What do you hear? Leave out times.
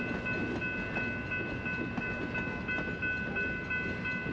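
Railroad crossing warning bells ring steadily over the rumble and clatter of passenger cars rolling past on jointed track.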